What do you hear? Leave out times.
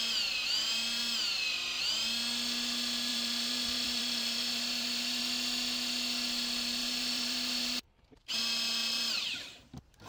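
Alpha Tools electric drill running a drill-driven water pump that is pumping out the pool, a steady motor whine.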